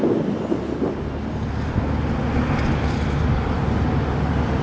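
Union Pacific diesel locomotive idling, a steady low hum. Wind on the microphone for the first second.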